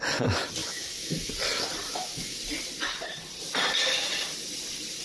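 Dishes and cutlery clinking and knocking, with a sharp knock a little before four seconds in, over a steady hiss.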